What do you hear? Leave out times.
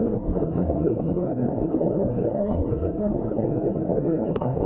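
Wind rushing steadily over the microphone of a camera carried on a bicycle ridden at racing speed.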